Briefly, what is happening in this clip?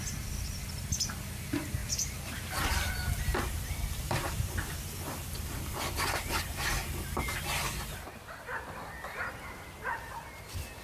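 Bird calls outdoors.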